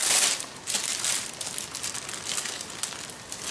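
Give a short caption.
Clear plastic bag crinkling as a wrapped hoverboard is handled and moved, in irregular bursts, with a few dull bumps of the board.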